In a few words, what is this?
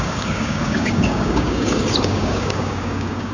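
animal call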